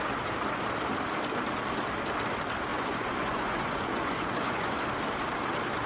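Steady rain falling: an even hiss flecked with the faint patter of single drops.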